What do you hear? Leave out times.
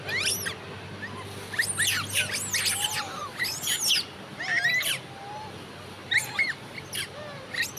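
A troop of wild long-tailed macaques giving many short, high-pitched calls that rise and fall in pitch.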